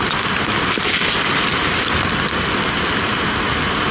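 Light rain pattering, a steady hiss with scattered small clicks and taps.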